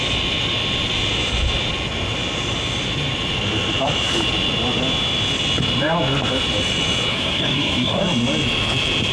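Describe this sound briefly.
A steady, high-pitched drone of insects.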